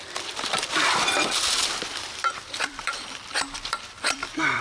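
Hand digging tool scraping and chopping into leaf-littered soil to dig a trap hole, with about five sharp knocks in the second half as the tool strikes the ground.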